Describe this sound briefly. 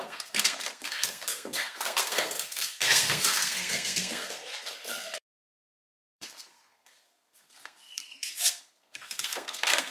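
Small shiba inu (mameshiba) moving about on a wooden floor, with many quick clicks and scuffs, and some small whining squeaks.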